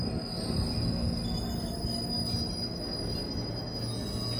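KRL commuter electric train braking to a stop at the platform: a steady high-pitched squeal over the rumble of the cars rolling past. The squeal fades out right at the end as the train halts.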